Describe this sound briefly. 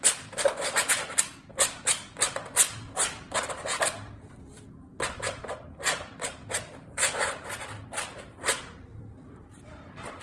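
Oil paint being worked onto a stretched canvas in quick, repeated scratchy strokes, coming in three runs of strokes with short pauses between.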